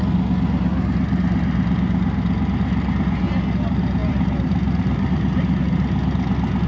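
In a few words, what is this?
race car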